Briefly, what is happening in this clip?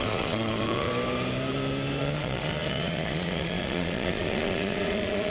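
Ford 2.0-litre four-cylinder engine of a March 83S Sports 2000 race car at race pace, heard from the open cockpit over heavy wind noise.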